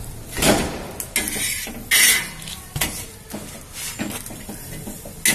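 Slotted metal spatula scraping and knocking on a tawa griddle while turning and pressing a stuffed egg paratha, about six separate scrapes a second or so apart, the loudest about one and a half seconds in.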